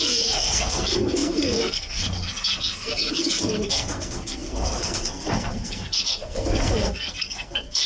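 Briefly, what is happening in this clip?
Aviary birds calling: many short, high zebra finch chirps over repeated, wavering low cooing from a dove.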